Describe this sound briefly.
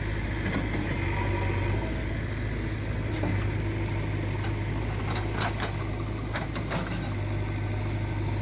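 JCB 3DX backhoe loader's diesel engine running steadily while the backhoe arm and bucket push and lift a heavy log, with a few sharp knocks from the bucket against the wood.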